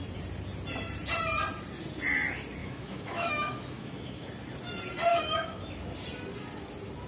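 Birds calling in short repeated calls, about one a second, over a faint steady background.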